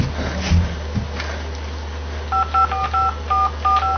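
Touch-tone keypad of a handheld phone being dialled: a quick run of about ten two-tone key beeps, one per key press, starting about halfway through. A low bump of handling noise comes just under a second in.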